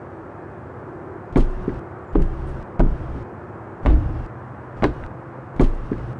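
Slow footsteps: six separate sharp thuds, under a second to about a second apart, the fourth the loudest.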